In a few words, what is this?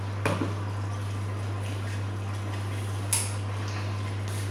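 hum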